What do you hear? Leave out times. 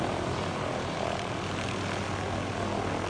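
Helicopter running steadily overhead, its rotor and engine making a continuous loud drone with no change in pitch.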